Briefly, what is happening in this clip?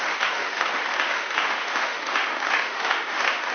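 Theatre audience applauding steadily at a curtain call, a dense wash of many hands clapping.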